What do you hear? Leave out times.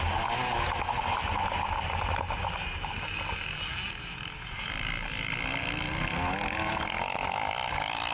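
Motocross bike engine heard from on board at racing speed, its revs rising and falling as it is ridden.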